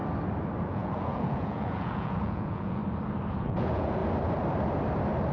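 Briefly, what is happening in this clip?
Road trains passing at highway speed close by, their engine and tyre noise mixed with heavy wind buffeting on the microphone.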